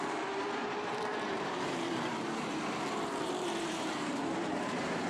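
A pack of late model stock car V8 engines running hard around an oval. The engine notes overlap and rise and fall in pitch as the cars pass and lift and accelerate through the turns.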